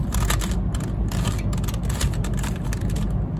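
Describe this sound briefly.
Stickerless plastic 3x3 Rubik's cube being turned by hand.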